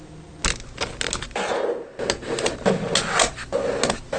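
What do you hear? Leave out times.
Small magnetic balls clicking and scraping as slabs of them are pressed, slid and snapped together by hand, with many sharp clicks and rattles.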